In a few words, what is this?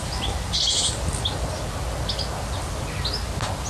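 ambient noise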